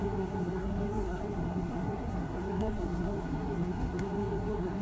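Steady cabin noise inside a Boeing 737-800 taxiing after landing: a low roar from its CFM56-7B engines at idle, with a few steady tones over it and a couple of faint clicks.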